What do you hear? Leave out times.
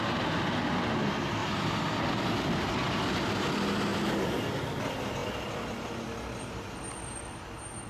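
A vehicle passing by.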